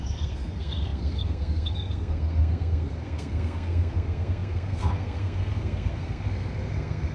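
Cars driving slowly past at close range over a rough patch of street, a steady low engine rumble; a single short click about five seconds in.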